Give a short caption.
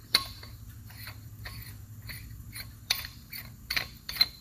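Irregular clicks and ticks as the JLT 3.0 catch can's canister is threaded back onto its head by hand.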